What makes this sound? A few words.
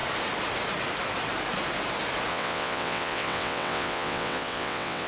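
rain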